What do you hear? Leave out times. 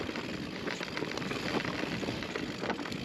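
Mountain bike rolling downhill over loose volcanic rock: tyres crunching over stones, with a steady stream of small knocks and rattles from the bike.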